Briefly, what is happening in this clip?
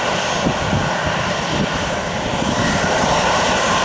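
Boeing 737-800's CFM56-7B turbofan engines running as the airliner moves on the ground, a steady jet rush and whine.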